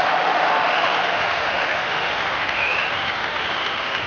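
Lecture-hall audience applauding steadily, loudest in the first second or two and tapering slightly toward the end.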